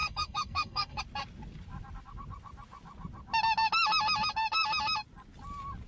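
Goose calling: fast runs of sharp, high yelping notes, about six a second. A loud run at the start, a softer run, then another loud run of bending notes about three and a half seconds in that stops suddenly, with a low rumble of wind on the microphone underneath.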